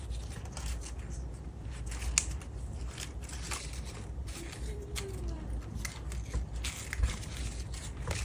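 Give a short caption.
A sheet of origami paper being folded and creased by hand: faint, irregular crinkles and sharp little clicks of stiff paper, scattered throughout.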